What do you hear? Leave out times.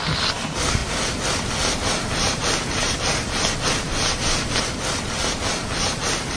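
Gloved fingers scrubbing a heavily lathered scalp: wet, foamy rubbing and crackling of shampoo suds.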